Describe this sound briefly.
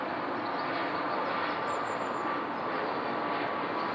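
Airbus A330-300 jetliner on approach passing overhead, its Rolls-Royce Trent 700 engines heard as a steady jet rumble.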